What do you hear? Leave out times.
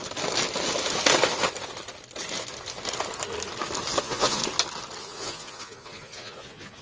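A plastic bag and packaging crinkling and rustling as they are handled and rummaged through.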